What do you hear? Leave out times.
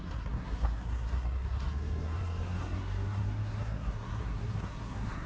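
Road traffic rumbling steadily.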